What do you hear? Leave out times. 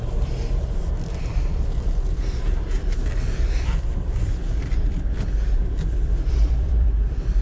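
Land Rover Discovery Sport driving over a rough dirt track, heard inside the cabin: a steady low rumble of tyres, suspension and engine, with a few light knocks.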